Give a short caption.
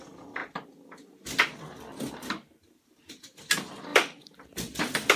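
Foosball table in play: irregular sharp clacks and knocks from the ball being struck by the players on the rods and hitting the table, with the rods knocking as they are jerked.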